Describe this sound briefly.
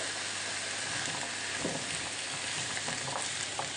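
Onion, garlic, potatoes and peas sizzling gently in olive oil in a frying pan.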